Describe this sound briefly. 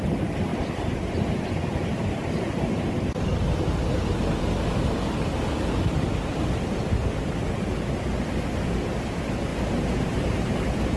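Steady wind noise rushing over the microphone.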